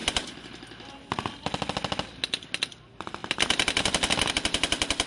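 Machine-gun fire in rapid bursts: a short burst at the start, another about a second in, a few scattered shots, then a long unbroken burst from about three seconds in.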